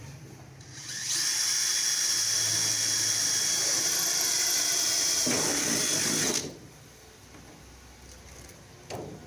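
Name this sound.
cordless drill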